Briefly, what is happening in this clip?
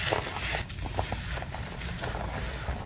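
Dry, powdery material being crushed.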